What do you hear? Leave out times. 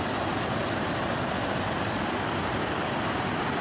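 Steady rush of water from a broad waterfall cascading over rock ledges.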